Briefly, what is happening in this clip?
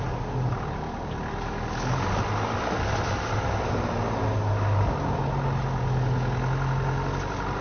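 Dacia Duster 4x4 driving slowly along a wet, rutted dirt lane: steady engine sound whose pitch shifts slightly up and down, with tyre noise and several brief splashes as it goes through puddles.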